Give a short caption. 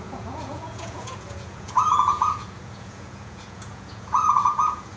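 Zebra dove (perkutut) cooing.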